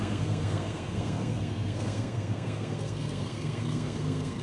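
Street traffic noise, with a steady low motor-vehicle engine hum.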